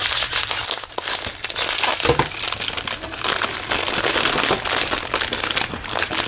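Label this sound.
plastic packaging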